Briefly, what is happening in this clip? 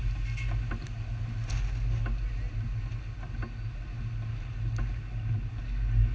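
Storm-chase vehicle driving through heavy rain on a wet road: a steady low road and engine rumble under a hiss of rain and tyre spray, peppered with sharp hits.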